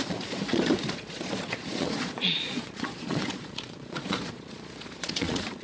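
Off-camera rummaging: objects being handled and moved about, giving scattered knocks, clicks and rustles, with a brief high squeak a little over two seconds in.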